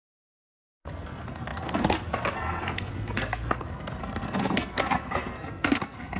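Skateboard wheels rolling over brick pavers, starting about half a second in, with a series of sharp clacks of the board; the loudest slap comes about five and a half seconds in, as a jump down a set of stone stairs is landed.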